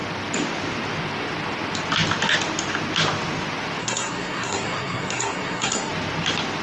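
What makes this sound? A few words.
mouse clicks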